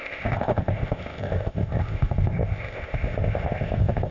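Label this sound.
water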